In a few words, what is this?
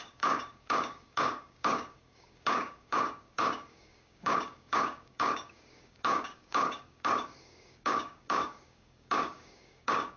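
hammer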